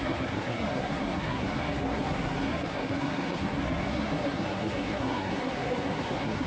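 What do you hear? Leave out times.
Steady drone of a running waste gasification unit's machinery, with a constant low hum and a faint high tone over it.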